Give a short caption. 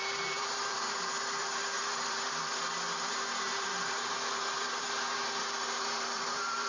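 CNC Shark HD 2.0 router spindle running steadily at high speed while its small bit engraves letters into a board, with short higher tones coming and going as the machine moves.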